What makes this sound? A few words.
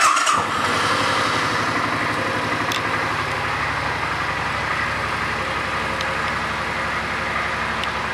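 motorcycle engine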